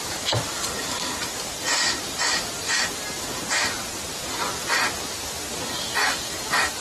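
Short puffs of breath blown through a drinking straw onto wet acrylic pour paint, about eight puffs spaced half a second to a second apart.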